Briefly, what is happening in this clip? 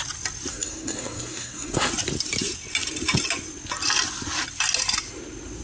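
Garden rake scraping and dragging through sandy soil in irregular strokes, with gritty clicks of small rocks against the tines.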